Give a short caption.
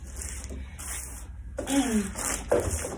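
Crisp packets and a paper sheet rustling and crinkling as they are handled, with a household iron pressed and slid over the paper to tack the foil packets together.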